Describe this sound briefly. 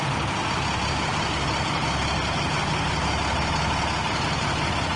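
International MaxxForce 10 inline-six turbo diesel of a bucket truck running steadily.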